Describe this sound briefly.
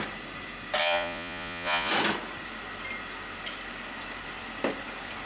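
Cooking oil heating in a frying pan.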